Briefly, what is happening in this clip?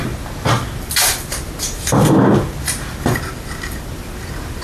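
Hands working fuse and tape on a mortar rack: a few light clicks and rustles.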